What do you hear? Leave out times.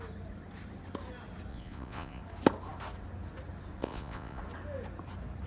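Tennis rally.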